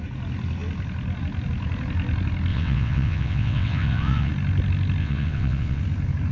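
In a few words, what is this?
tractor engine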